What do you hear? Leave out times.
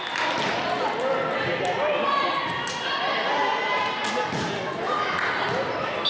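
Girls' voices calling out and chattering over one another in an echoing gym, with a volleyball bouncing and thudding on the hardwood floor at intervals.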